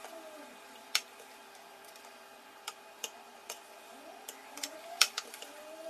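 Slotted plastic spatula clicking and tapping against a nonstick frying pan as frying eggplant cubes are turned, a scatter of irregular sharp clicks.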